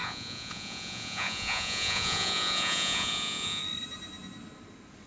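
Electric RC plane's brushless motor (3536 900KV) and 11x7 two-blade propeller whining in slow flight as the plane passes close by, getting louder to a peak about halfway through, dropping in pitch as it goes past, then fading.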